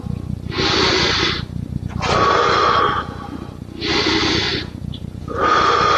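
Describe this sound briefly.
A man breathing deeply and slowly, six evenly spaced breaths, each a soft rush of air.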